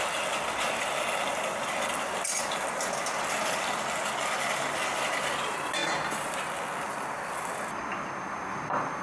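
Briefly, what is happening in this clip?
Steady hiss of a steel steamer pot of boiling water steaming salted egg yolks, with metal tongs clinking against the pot and bowl a couple of times.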